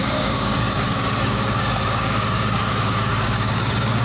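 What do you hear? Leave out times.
A multicab mini truck's engine running steadily as it tows a boat on ropes in four-wheel-drive low range.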